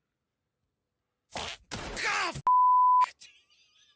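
A sudden loud yell, falling in pitch, as a jump scare about one and a half seconds in. It is followed at once by a loud, steady single-tone censor bleep lasting about half a second.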